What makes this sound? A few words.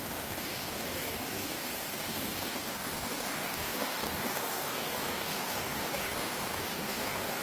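stream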